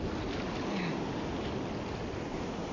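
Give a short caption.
Steady rush of fast, rough river water pouring below a low dam, heard up close, with some wind on the microphone.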